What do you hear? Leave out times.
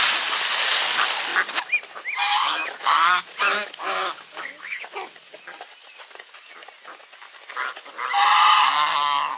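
Domestic geese honking.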